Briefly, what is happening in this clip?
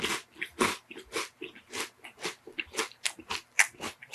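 Close-miked chewing of a crisp sugar cone.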